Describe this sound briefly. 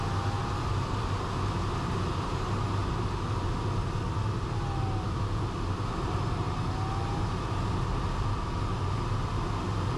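Steady rush of air around the DG303 glider's cockpit in flight: a loud, even noise, heaviest in the low end.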